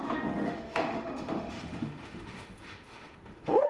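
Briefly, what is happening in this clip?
Cardigan Welsh corgis playing.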